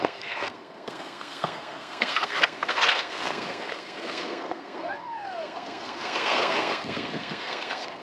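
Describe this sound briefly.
Snowboards scraping and sliding over packed snow in uneven rushing bursts with sharp clicks, mixed with wind on the microphone.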